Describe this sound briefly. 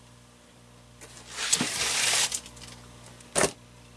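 Soaked cardboard shipping box being opened and unpacked by hand: flaps scraping and rubbing, a foam packing insert pulled out, and plastic wrap crinkling, in irregular bursts with a few sharp knocks between quieter stretches.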